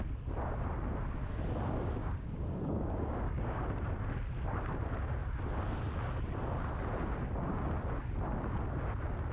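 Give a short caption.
Strong wind buffeting the microphone of a helmet camera on a bicycle descending fast in wind and rain: a loud, steady rushing roar, heaviest in the low end, unbroken throughout.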